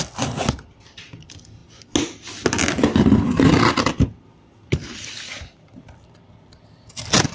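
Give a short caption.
A cardboard shipping box being opened along its taped seam: a run of scrapes, tearing and knocks against the cardboard.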